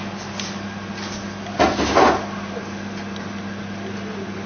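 Two short scraping handling noises about half a second apart, over a faint steady hum.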